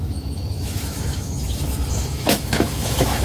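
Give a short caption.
Plastic parts of a forced-air respirator being handled, with a few sharp clicks as the hose and filter are fitted to the blower unit.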